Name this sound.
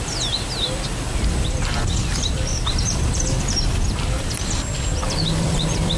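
truck engine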